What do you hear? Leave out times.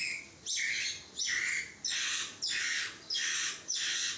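Common (brown) myna singing.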